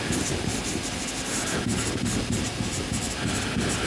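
Marker pen writing on a whiteboard: a faint series of short strokes and taps as a word is written out.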